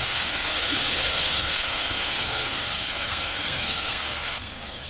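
Chopped onion and tomato frying in hot oil in a pot, a steady sizzling hiss that drops suddenly in level near the end.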